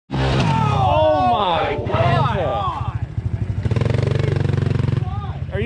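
Small four-stroke pit bike engine running with an even low putter, cut off abruptly a fraction of half a second in and picking up again. Its note swells and holds for about a second near the middle, then drops back.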